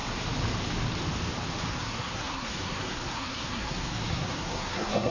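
Rain falling steadily over a low, rolling rumble of thunder.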